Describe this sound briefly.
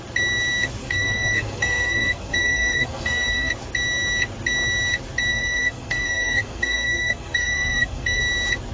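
A car's in-cabin reverse warning buzzer beeps at an even, quick rate over the low hum of the engine: the car is in reverse and backing slowly along the road.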